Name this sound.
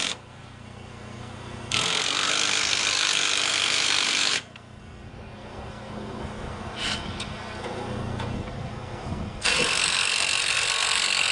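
impact wrench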